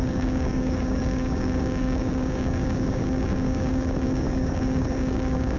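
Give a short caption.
Sonicmodell Binary's twin 2212 brushless motors spinning APC 8x6 propellers, droning at one steady pitch in level cruise, with a faint high motor whine above it and airflow rushing past the airframe.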